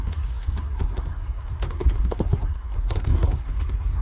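Typing on a computer keyboard: quick, irregular key clicks.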